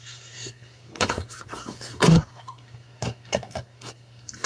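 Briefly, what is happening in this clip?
Traxxas TRX-4M RC crawler clambering over cardboard boxes.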